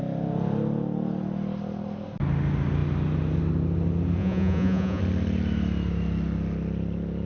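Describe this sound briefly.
Motorcycles riding one after another through a tight hairpin bend, their engines revving up and down as they lean through and accelerate out; one of them is a Suzuki GSX-R sport bike. The engine sound changes abruptly several times where separate passes are joined.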